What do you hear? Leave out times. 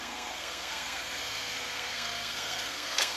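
Caterpillar 312B hydraulic excavator working, its diesel engine running steadily under a wavering hydraulic whine.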